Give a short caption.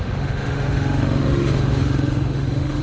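Motor vehicle engine running close by on the road.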